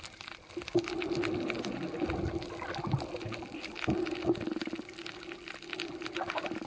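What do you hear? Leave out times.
Underwater sound picked up by a camera on a shallow coral reef: a steady low hum that breaks off briefly a few times, under many scattered sharp clicks and crackles.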